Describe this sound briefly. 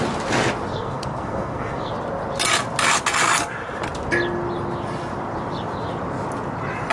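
Steel brick trowel scraping and scooping sand-and-cement mortar against brickwork as bricks are bedded and jointed.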